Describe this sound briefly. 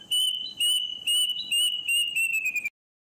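A cuckoo calling.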